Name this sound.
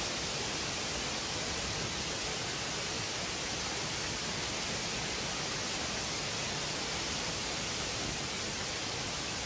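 waterfall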